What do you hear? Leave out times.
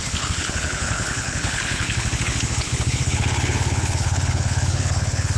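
A motorcycle engine running with a low, rapid pulsing rumble.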